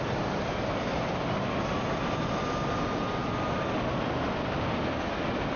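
City street ambience: a steady rumble of traffic, with a faint high whine rising and falling slightly in the middle.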